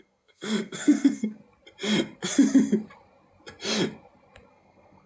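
A man laughing in about four bursts of quick, breathy 'ha-ha' pulses, dying away about four seconds in.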